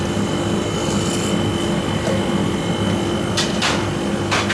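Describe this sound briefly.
Kitchen clatter: a knife and utensils clink and knock against a plastic cutting board and stainless-steel counter, with scattered sharp clicks over a steady hum of kitchen equipment.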